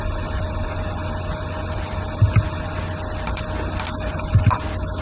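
A handful of faint computer keyboard key clicks, coming in quick pairs from about halfway in, over near-silent room tone with a faint steady hum.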